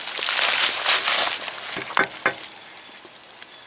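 Dry leaves and grass rustling and crackling underfoot, loudest in the first second and a half, with a few sharp clicks about two seconds in before it settles.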